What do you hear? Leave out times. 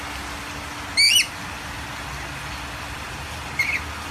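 Rainbow lorikeets giving short, shrill screeching calls, three in all.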